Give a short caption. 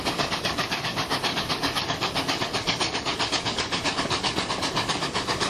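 NSWGR 59 class 2-8-2 steam locomotive 5910 running at speed, its exhaust beating fast and steadily along with the running noise of the train.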